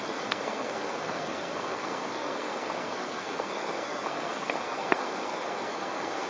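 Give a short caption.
Steady rush of river water close to a canoe gliding downstream.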